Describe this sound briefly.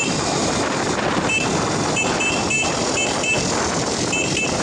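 Steady engine and wind noise from riding a small moped, with a small horn beeping in short pairs many times.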